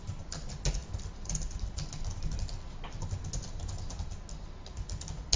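Computer keyboard typing: an irregular run of key clicks as commands are entered at a command prompt, with a couple of keystrokes louder than the rest.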